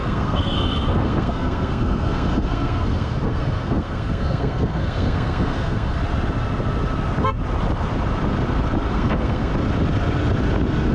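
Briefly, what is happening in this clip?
Steady road noise of a vehicle travelling along a road.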